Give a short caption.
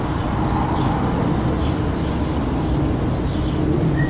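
Outdoor ambience with small birds chirping.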